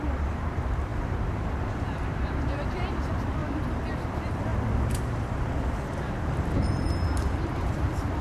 Bridge, Zoetermeer
Bridge on soundwalk